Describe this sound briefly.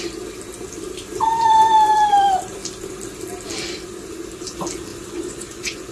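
Thin stream of water running from a bathroom sink tap and splashing into the basin.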